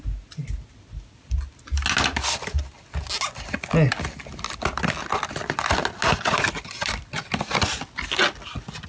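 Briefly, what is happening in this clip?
Packaging of a Pokémon booster box being torn and crinkled as the box is unwrapped and opened.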